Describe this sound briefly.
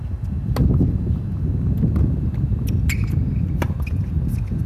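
Tennis ball struck back and forth by rackets and bouncing on a hard court during a rally.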